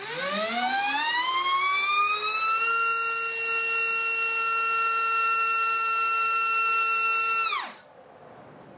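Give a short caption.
Small brushless drone motor (MAD Racer 2306-2400KV) on a thrust stand, driving a three-blade 5050 propeller on 4S power.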